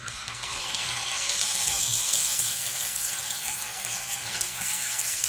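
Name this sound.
frying food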